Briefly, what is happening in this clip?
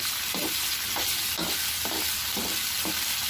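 Pork sizzling as it sautés in a pan with garlic, onion and tomato.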